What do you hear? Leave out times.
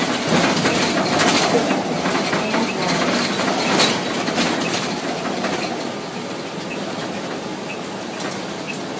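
On-board sound of a New Flyer XT60 articulated electric trolleybus accelerating along a city street: traction motor and road noise, with scattered rattles.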